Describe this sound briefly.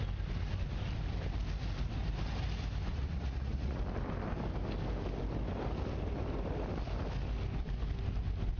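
Wind buffeting the microphone over the steady low rumble of a watercraft engine running on open water, with no break through the whole stretch.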